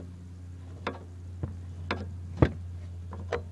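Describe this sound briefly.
Tongue-and-groove pliers clicking on the garden-hose inlet fitting as it is turned tight into a pressure washer pump.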